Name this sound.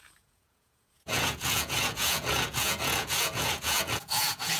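hand saw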